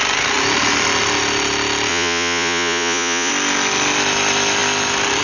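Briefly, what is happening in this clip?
Makita hammer drill running steadily as it bores a fixing hole into a rendered masonry wall with a masonry bit.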